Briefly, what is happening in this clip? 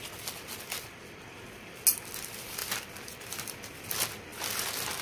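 Plastic courier mailer and bubble wrap rustling and crinkling as a parcel is opened by hand.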